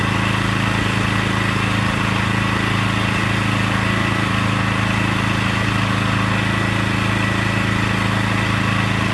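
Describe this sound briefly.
Small gasoline engine on the portable truck scale's frame, driving its hydraulic power unit, running steadily at a constant speed.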